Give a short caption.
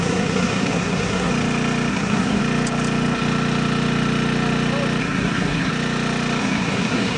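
An engine running steadily at one unchanging speed.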